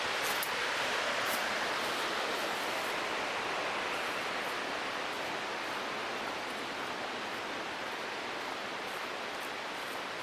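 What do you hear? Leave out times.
Steady rush of falling water from a mountain waterfall or stream cascade, with a few light ticks over it.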